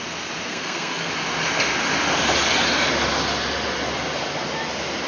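City street traffic noise at the roadside: a steady rumble of passing vehicles that swells louder about one and a half to two and a half seconds in and then eases off.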